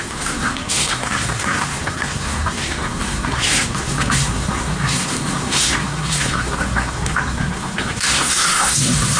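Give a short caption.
Chicken curry simmering in a wok, thick sauce bubbling and popping in small irregular crackles over a faint steady hiss.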